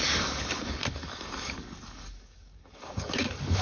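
Rustling handling noise with two sharp clicks, one about a second in and one near the end.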